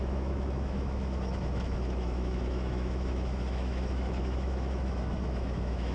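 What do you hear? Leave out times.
Fendt 720 Vario tractor's six-cylinder diesel engine running steadily under load as the front plow pushes heavy snow, holding an even pitch throughout.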